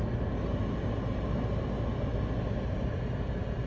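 Steady vehicle noise: an even low rumble with a hiss over it.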